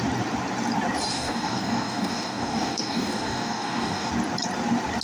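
Soft eating sounds: a hand mixing rice and curry on a plate, with a few small clicks, over a steady background hiss.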